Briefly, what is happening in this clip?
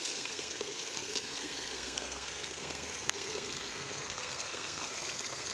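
Water running steadily through a small irrigation ditch beside a rice paddy.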